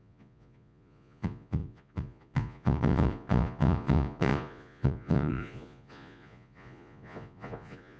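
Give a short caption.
Hard plastic clicks and knocks from an Electrolux Silent Performer canister vacuum's power button and suction dial being pressed and worked by hand.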